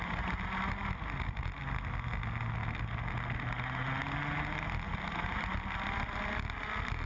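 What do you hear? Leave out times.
Rotax Max 125 cc two-stroke kart engine racing at full throttle. Its pitch climbs along the straights and drops as it slows for the corners, several times over.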